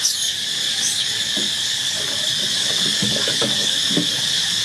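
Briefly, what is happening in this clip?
Steady, shrill chorus of insects droning in several high bands without a break.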